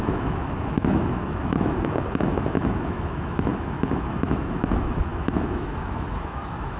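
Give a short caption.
Fireworks shells bursting.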